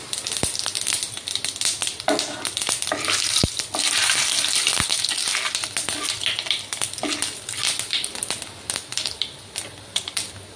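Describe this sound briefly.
Panch phoron and whole cumin seeds spluttering in hot mustard oil in a nonstick wok: rapid, irregular pops and crackles throughout.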